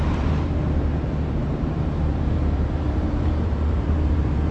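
Steady low rumble of a large indoor hall's room noise, the drone of its air handling, with no distinct events.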